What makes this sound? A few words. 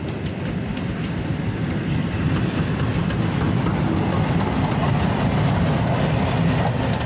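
steam train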